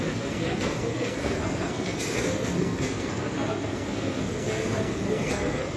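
Indian Railways freight train of covered box wagons passing close by: steady rumble and clatter of steel wheels on the rails, with a few sharp clicks as wheels cross rail joints.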